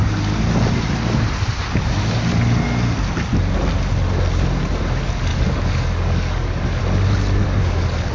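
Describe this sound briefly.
Wind buffeting the microphone over a steady rush of sea water splashing and lapping around an inflatable boat's hull.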